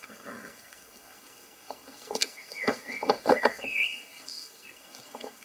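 Chesapeake Bay Retriever puppies scuffling on bare dirt as they tug at a rope. A cluster of scuffs and clicks comes about one and a half to three and a half seconds in, with a few short high squeaks among them.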